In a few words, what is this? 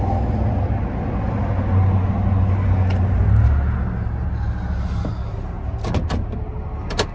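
car door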